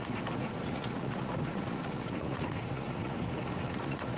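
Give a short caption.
Game-drive vehicle's engine running steadily as it drives slowly over rough ground.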